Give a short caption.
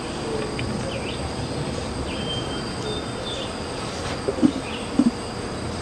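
Rural outdoor ambience: birds chirping in many short, scattered calls over a constant insect drone.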